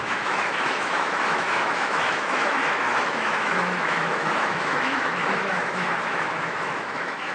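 Audience applauding: a steady spread of many hands clapping that begins to die away near the end.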